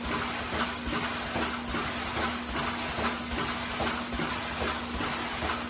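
Wire mesh welding machine (CANDID GWC2500) running through its weld cycles: a short clatter and hiss repeats a little more than once a second over a steady electrical hum.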